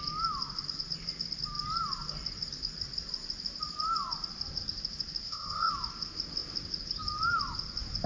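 A bird calling over and over, a short note that rises and then drops sharply, about once every two seconds, over the steady, finely pulsing high buzz of an insect.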